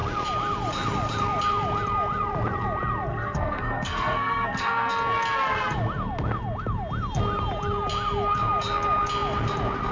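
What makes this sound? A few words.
siren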